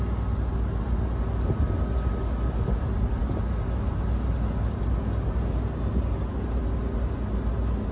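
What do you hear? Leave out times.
1964 Volkswagen bus on the road, its air-cooled flat-four engine and road noise making a steady low rumble with a faint steady whine above it.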